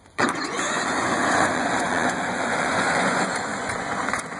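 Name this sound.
ride-on toy car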